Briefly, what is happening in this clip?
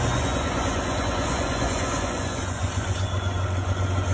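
Isuzu 6WG1 inline-six common-rail diesel engine running steadily with a deep hum.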